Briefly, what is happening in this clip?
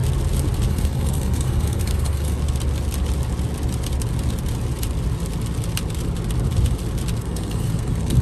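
Cabin noise inside a moving Toyota Corolla GLi 1.3 on a rain-wet motorway: a steady low engine and tyre rumble under the hiss of tyres on the wet road.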